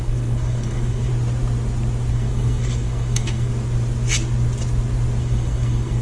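A steady low hum, with a few faint clicks and scrapes around the middle as a spoon scoops lumps of solid vegetable shortening into a deep fryer pot.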